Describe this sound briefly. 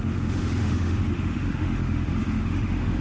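Honda CB1100SF X-Eleven's inline-four engine running steadily at low speed, picked up by a helmet camera.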